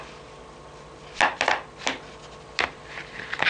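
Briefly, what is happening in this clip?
Long fingernails tapping and scratching on tarot cards, with the cards being handled.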